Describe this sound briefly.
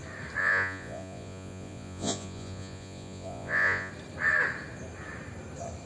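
A crow cawing repeatedly.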